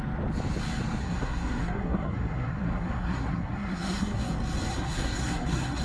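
Boat engine running steadily with a low drone, with stretches of high hiss over it.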